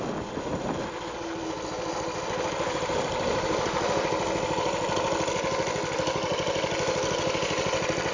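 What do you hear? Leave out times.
A minibike's 6.5 hp clone single-cylinder four-stroke engine running steadily while riding.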